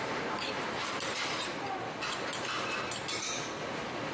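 Close-up eating noises: chewing and mouth clicks, a string of short irregular ticks, as a man eats soup. A steady hiss runs underneath.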